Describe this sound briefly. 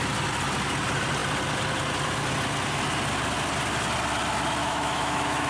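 Engine of a tracked rice-hauling carrier running steadily under load.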